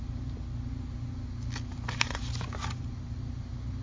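A picture book's paper page being turned: a brief papery rustle about two seconds in, over a steady low hum.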